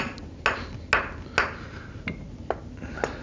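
Sharp metallic taps with a brief ring: five hard strikes about two a second, then four lighter ones. A hand tool is knocking at the carburetor to loosen a stuck emulsion tube.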